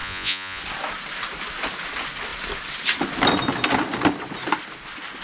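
Rain falling steadily on a corrugated metal roof, a constant hiss. A run of knocks and clatter from objects being handled comes a little past halfway.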